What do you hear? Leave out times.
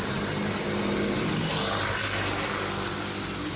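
Street traffic: a motor vehicle's engine running steadily.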